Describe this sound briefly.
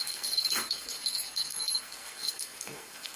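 Two young puppies play-fighting: high-pitched whining and short yips.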